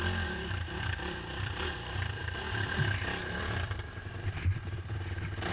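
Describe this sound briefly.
Off-road enduro motorcycle engine running and revving unevenly as the bike climbs a rutted, muddy trail, with sharp knocks and clatter from the rough ground.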